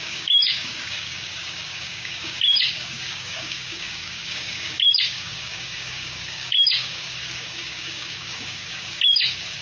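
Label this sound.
songbird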